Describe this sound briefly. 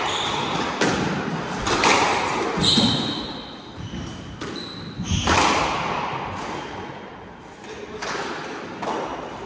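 Squash rally: the ball struck by the players' rackets and hitting the court walls, about ten echoing hits at irregular intervals. Short squeaks of court shoes on the wooden floor come between the hits.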